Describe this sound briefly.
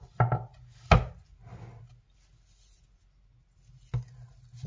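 A plastic spoon knocking and scraping against a glass bowl of mashed potato in a few separate sharp knocks.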